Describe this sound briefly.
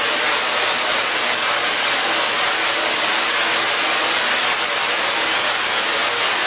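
Tesla coil firing purple spark discharges into the air: a steady, loud hissing buzz with a faint low hum beneath.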